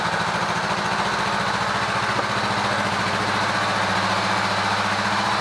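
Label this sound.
motorcycle engine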